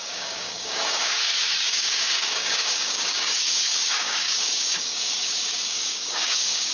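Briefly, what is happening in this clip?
Velt Cut 60 air plasma cutter cutting thick steel.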